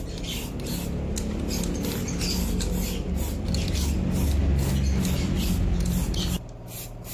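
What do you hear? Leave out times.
Aerosol spray paint can hissing in quick repeated bursts as it coats metal motorcycle slider spools.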